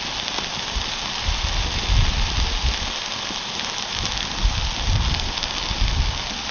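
Wood campfire burning: light, scattered crackles over a steady hiss.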